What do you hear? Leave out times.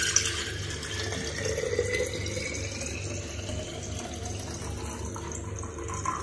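Kanji, a thin spiced mustard water, poured in a steady stream from a steel bowl into a glass jar.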